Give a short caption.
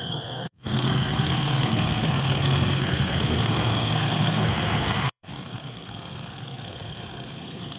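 Crickets chirring in a steady high-pitched chorus, with three brief dropouts, and a faint low rustle of handling underneath.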